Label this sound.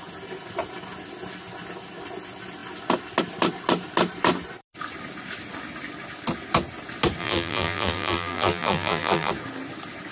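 hammer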